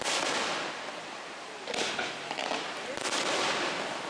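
Aerial fireworks display: shells bursting in a series of sharp bangs, each followed by crackling and a trailing echo. There are about five loud bangs: two close together at the start, one about one and a half seconds in, one a little over two and a half seconds in and one near the end.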